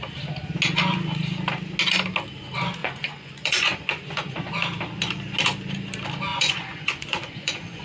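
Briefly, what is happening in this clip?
Hand tools clinking and clicking irregularly on metal as the bolts of a motorcycle front disc brake caliper are refitted, over a steady low hum.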